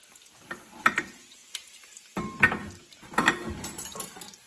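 Kitchen dishes and utensils knocked and slid about on a granite countertop: several separate clatters and knocks about a second apart, the loudest a little past the middle.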